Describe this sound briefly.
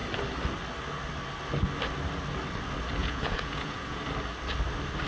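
Steady hollow rumble inside a chimney flue, with scattered knocks and scrapes as the camera rig bumps against the sooty flue walls.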